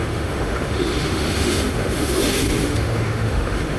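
Steady rainfall, a continuous even hiss. About two seconds in there is a short, louder rustle or rub close by.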